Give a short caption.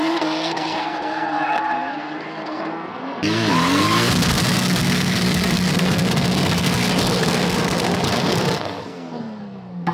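Drift cars sliding sideways with their rear tyres spinning: engines revving hard, their pitch repeatedly rising and falling as the drivers work the throttle, over the hiss and squeal of the tyres.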